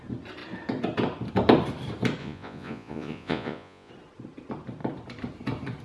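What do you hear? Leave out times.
Screws being turned in by hand with a manual screwdriver through plasterboard into a timber backing block.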